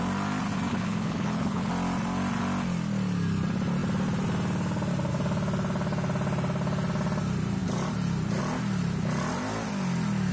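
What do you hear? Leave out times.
Yamaha Aerox scooter's single-cylinder engine running on an ECU map tuned for a rumbling 'helicopter' idle, its revs rising and falling over and over as the throttle is blipped.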